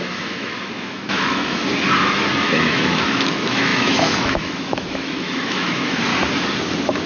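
Steady indoor background noise with indistinct voices, growing louder about a second in, with a few light clicks.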